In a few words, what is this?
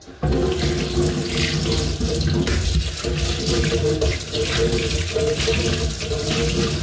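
kitchen sink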